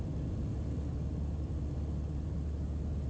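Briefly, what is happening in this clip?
Pitts S-1S biplane's piston engine and propeller droning steadily, heard from inside its cockpit.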